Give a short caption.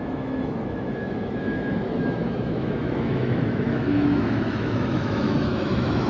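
Airplane passing overhead.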